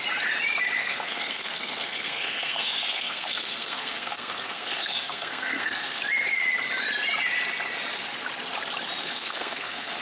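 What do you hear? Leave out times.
Water trickling steadily.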